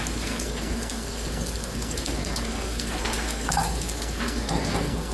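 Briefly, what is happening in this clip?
Onions frying in a pan on a gas burner, sizzling steadily, with light taps and clatters as sliced mushrooms are tipped in from a plastic tub.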